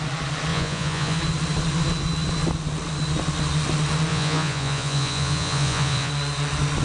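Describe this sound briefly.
Quadcopter's electric motors and propellers buzzing steadily as heard from a camera on board, with a rush of air noise and small shifts in motor pitch as the craft manoeuvres.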